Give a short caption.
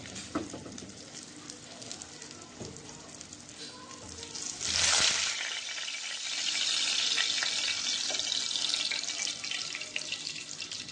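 Hot cooking oil sizzling and crackling in a frying pan as fried red snapper pieces are lifted out with a slotted spatula.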